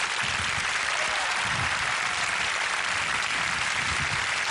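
Loud, steady applause from a very large open-air crowd.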